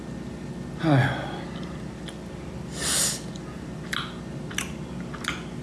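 A man's wordless vocal groan falling steeply in pitch, then a breathy exhale, then four short sharp clicks a little over half a second apart while he eats.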